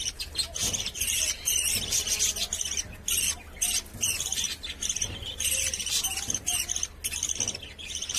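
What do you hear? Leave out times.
A group of budgerigars chattering without a break: many overlapping short, high chirps and squawks, some of them from fledglings being fed by an adult.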